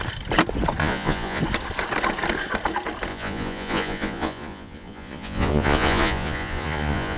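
Mountain bike rolling over a rocky dirt trail: tyre crunch and many small clicks and rattles from the bike, under a low rumble of wind on the microphone. The rumble gets louder for about a second around five and a half seconds in.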